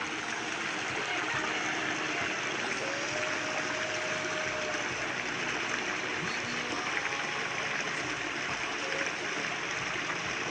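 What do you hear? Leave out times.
Steady rushing noise with no clear pitch, with a few faint short ticks scattered through it.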